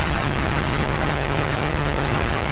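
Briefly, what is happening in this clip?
Steady rush of flowing river water, with wind buffeting the microphone as a low rumble.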